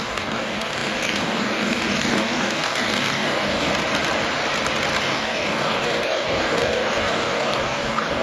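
Model train cars rolling past close by on metal track: a steady rolling rumble and rattle of wheels on rails, a little louder in the middle as the freight cars pass nearest.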